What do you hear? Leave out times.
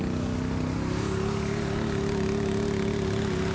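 Can-Am off-road vehicle engine revving up and held at high revs while working through a mudhole.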